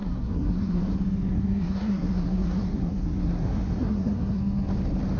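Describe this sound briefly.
Honda CBR600RR inline-four engine running at steady highway cruising speed, heard from on the bike.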